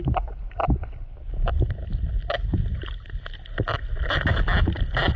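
Underwater sound picked up by a diver's camera: a constant low rumble of moving water with many scattered, irregular clicks and pops.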